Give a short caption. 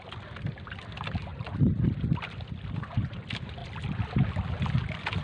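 Wind buffeting the microphone over water lapping and splashing at a small boat's hull, with the rustle and drip of a wet trammel net being hauled in by hand over the gunwale.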